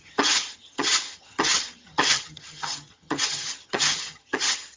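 Repeated scraping and rustling strokes, a little under two a second, as dried crop on a stone floor is scooped up with a metal pan.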